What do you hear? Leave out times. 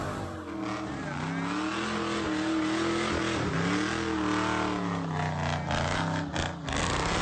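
Fox-body Mustang's engine revving up and down over and over during burnouts and donuts, with tyre noise underneath. The sound comes from several short clips joined together.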